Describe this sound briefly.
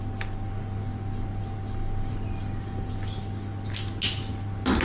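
Whiteboard marker scratching across a whiteboard as sections are coloured in.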